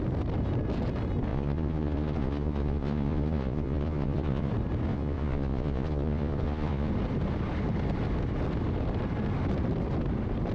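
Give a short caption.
Passenger train running at high speed, heard from the coach door: steady wind buffeting the microphone over the noise of the wheels on the rails.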